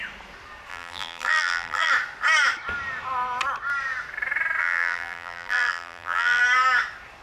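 A crow cawing: three loud, short caws about one and a half seconds in, then several weaker caws and one longer, wavering caw near the end.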